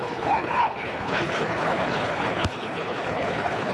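On-pitch sound of a football match in an empty stadium: players' shouted calls over a steady hiss of ground ambience, and one sharp ball kick a little past the middle.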